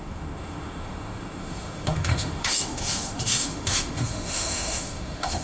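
Wooden spatula stirring and scraping cumin seeds across a dry non-stick frying pan, a quick run of scraping strokes starting about one and a half seconds in. The seeds are being dry-roasted to drive off their dampness.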